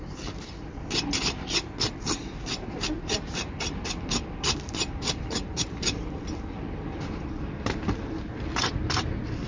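Crisp, dry crackling and rustling of freshly baked tandoor flatbread (naan) being handled and stacked, in two spells of quick irregular crackles with a short pause between.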